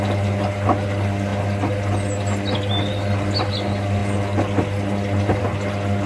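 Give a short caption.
Hoover Dynamic Next front-loading washing machine tumbling a load in its main wash: the drum motor gives a steady hum while water sloshes and the laundry knocks softly as it turns.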